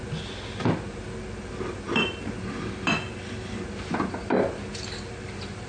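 A handful of separate clinks and knocks of kitchen items being handled off to the side, such as bottles and utensils set down on a countertop. Two of them have a brief metallic or glassy ring, and the loudest comes about four and a half seconds in.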